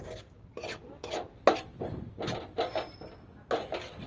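Metal spatula scraping and turning dry powdered mustard oilcake in a kadai, about two rasping strokes a second: the powder is being stirred continuously while it dry-roasts on a low flame so it does not catch and burn.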